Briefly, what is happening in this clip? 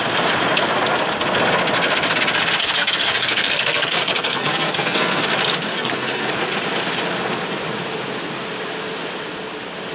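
Car-wash water spray pelting the windscreen and body of the car, heard from inside the cabin as a loud, steady hiss like heavy rain.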